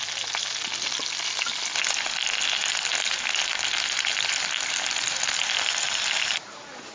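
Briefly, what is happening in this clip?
Meat sizzling on a hot grill.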